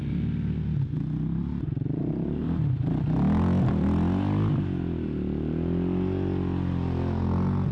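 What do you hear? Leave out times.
Quad bike (ATV) engines running and revving up and down over and over as the quads ride around.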